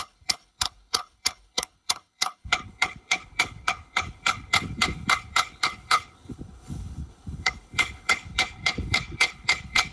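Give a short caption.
Hacksaw strokes rasping through a thin metal pin rod, in two short spells.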